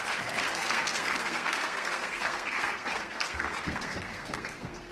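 Audience applauding, many hands clapping at once, dying down gradually toward the end.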